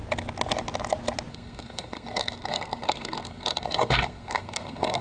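Plastic soft-plastic bait bag crinkling and rustling as fingers pinch and pull at its sealed top, trying to open it, with one louder knock about four seconds in.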